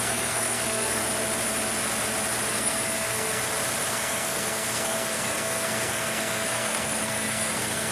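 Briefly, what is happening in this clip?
Cummins NTA-855-G3 turbocharged inline-six diesel engine of a 350 kW standby generator set running steadily at constant speed, a loud even drone with a steady hum and whine.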